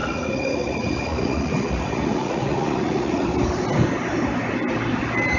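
Siemens S70 light rail cars rolling past along the station platform: a steady low rumble of wheels on rail, with a faint high-pitched whine over it in the first couple of seconds.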